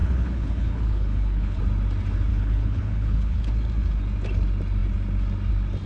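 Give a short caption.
Land Rover 90's engine running steadily at low speed, heard from inside the cab while it crawls along a rutted mud lane, with scattered clicks and rattles over it.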